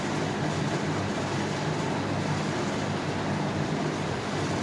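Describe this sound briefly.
Steady drone and hiss of the kennel's air-handling machinery with a constant low hum.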